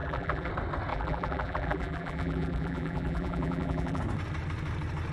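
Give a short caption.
A small fishing boat's inboard engine runs steadily with a fast, even chugging.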